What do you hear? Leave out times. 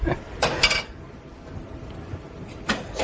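Coffee cups and crockery knocking and clinking as they are handled.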